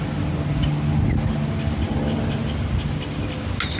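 A single sharp click near the end, from wiring connectors being handled, over a steady low hum and faint rustling.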